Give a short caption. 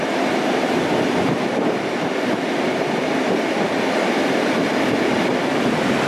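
Steady rushing run of a heritage passenger train heard from an open carriage window, wheels on rail under wind.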